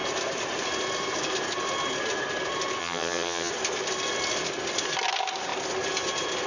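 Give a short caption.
Radio-controlled scale model trucks and construction machines running: the steady whir of small electric drive motors and gearboxes mixed with the engine sounds of a model truck's sound module.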